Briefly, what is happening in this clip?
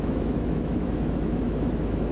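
The four Wright R-1820 Cyclone radial engines of a Boeing B-17 Flying Fortress running steadily in flight, heard from inside the cockpit as a constant deep drone mixed with the rush of air.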